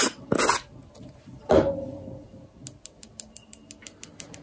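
A lid is set down on a small dappen dish of acrylic monomer: one sharp knock with a short ring, the loudest sound. About a second later comes a quick, even run of light high ticks, about six a second.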